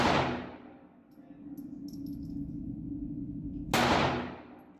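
Two pistol shots about four seconds apart, each a sharp crack with a short echoing tail off the walls of an indoor shooting range.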